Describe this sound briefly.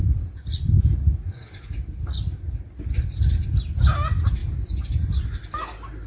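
Chickens clucking and small birds chirping now and then, over an uneven low rumbling noise.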